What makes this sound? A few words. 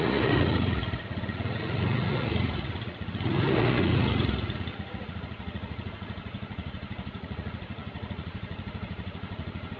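scooter engine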